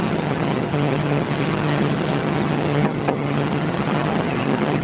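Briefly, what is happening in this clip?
Steady rumble of a lifeboat launching tractor's engine running, mixed with a hiss of wind and surf.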